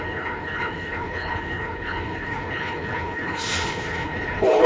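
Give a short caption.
CSX 9993, an EMD F40PH locomotive, sounding its multi-chime air horn for the grade crossing in three blasts.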